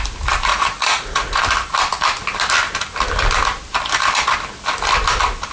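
YJ Yupo 2x2 speedcube being turned by hand for its first turns: quick runs of light plastic clicks and clacks as its layers turn.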